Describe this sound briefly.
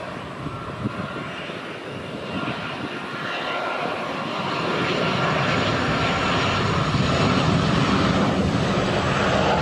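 Boeing 737-800 jet engines on a low landing approach.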